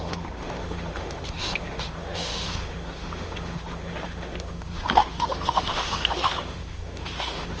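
Irregular water splashing and sloshing in shallow water, in short clusters, with fabric rubbing close to the microphone.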